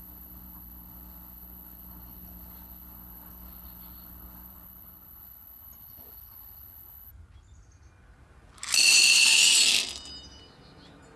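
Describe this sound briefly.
Dried chickpeas poured into a clear glass bowl.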